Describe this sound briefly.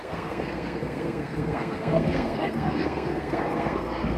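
Street traffic: a motor vehicle's engine running and passing.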